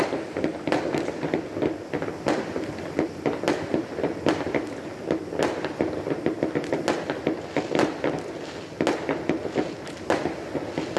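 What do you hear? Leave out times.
Many fireworks and firecrackers going off at once across a neighbourhood: a steady low din of overlapping distant bangs.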